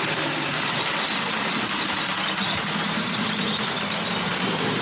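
Rivarossi HO-scale diesel locomotive running on track, its small electric motor and gears making a steady hum that slowly grows louder as it picks up speed on momentum, with faint clicking from the wheels on the rails.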